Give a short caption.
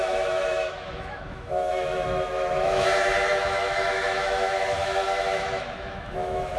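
Steam locomotive's chime whistle sounding three long, loud blasts of several tones at once.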